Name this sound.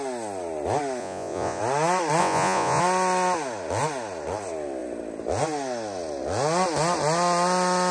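chainsaw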